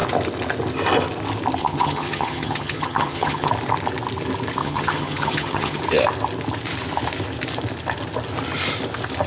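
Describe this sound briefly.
Soup bubbling in a metal pot on a hot plate under a loosely set lid, with many small pops and ticks.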